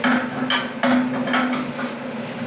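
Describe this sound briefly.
Steel engine-stand parts clanking as they are handled: a string of sharp metallic knocks.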